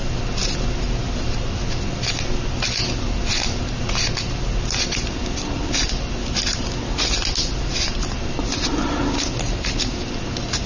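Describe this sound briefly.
QiYi 1x3x3 floppy cube being turned by hand, brand new out of the box.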